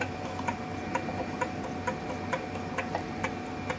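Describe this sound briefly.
Coffee-cup gamma Stirling engine running on the heat of hot water, its piston, crank and displacer linkage making faint, evenly spaced clicks with each turn of the flywheel. A few slightly louder clicks stand out along the way.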